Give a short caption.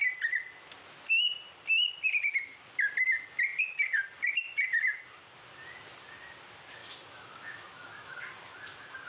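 Male green leafbird (cucak ijo) singing.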